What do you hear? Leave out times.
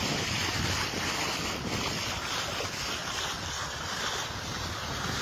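Wind buffeting the microphone over the rushing of water along the hull of a Van de Stadt 34 sailing yacht under spinnaker.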